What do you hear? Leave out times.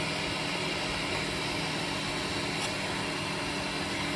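Paused Bambu Lab 3D printer with its fans running: a steady hum with an even hiss, and a few faint light clicks.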